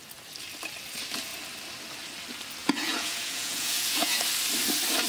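Ginger-garlic paste frying in hot oil with fried onions in a large aluminium pot, sizzling louder from about two and a half seconds in, while a steel ladle stirs it and knocks against the pot a couple of times.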